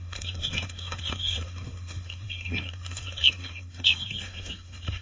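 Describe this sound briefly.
Baby chicks peeping nonstop, many short high chirps overlapping, with frequent small sharp ticks among them.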